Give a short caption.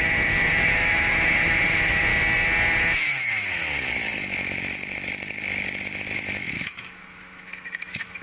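Maruyama MBS2630T brush cutter's small 26 cc two-stroke engine idling.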